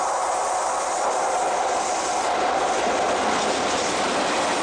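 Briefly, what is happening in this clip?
Empty Northern Belle coaching stock, hauled by class 57 diesels, running close past the platform.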